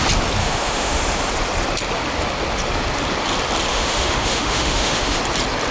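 Steady rush of river water with wind rumbling on the microphone, and a sharp knock a fraction of half a second in and a lighter click about one and a half seconds in.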